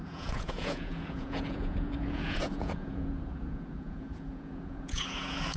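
Worn timing belt tensioner pulley bearing from a Mazda Miata turned by hand right at the microphone: a faint rough rolling with a few clicks as it turns, the sound of a bearing that has developed play and is worn out. From about four and a half seconds in, louder clattering and rustling from handling, ending in a sharp knock.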